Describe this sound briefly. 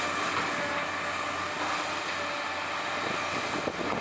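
Hitachi ZX870LCH-5 demolition excavator running steadily under load, engine and hydraulics droning with a pitched whine that comes and goes. Scattered sharp metal clanks and crunches as its Verachtert VT 60 shear works scrap steel and debris.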